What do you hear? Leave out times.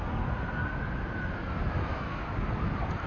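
Emergency vehicle siren wailing.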